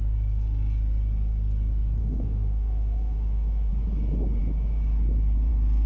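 Steady low rumble of an idling diesel engine. From about one and a half seconds in, scratchy rustling and wind noise on the microphone come and go over it.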